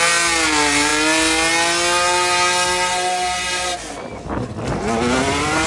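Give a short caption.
Car engine revved hard and held high while the rear wheels spin in a burnout.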